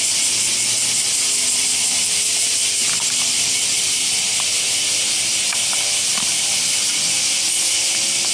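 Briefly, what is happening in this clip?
A loud cicada chorus.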